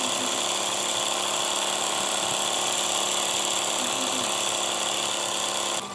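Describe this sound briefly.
Sewing machine running steadily at speed for free-hand embroidery, its needle stitching fill through fabric held in a hoop.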